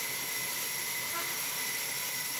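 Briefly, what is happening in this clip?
Large vertical band saw in a sawmill running and cutting lengthwise through a log: a steady loud hiss with a high whine.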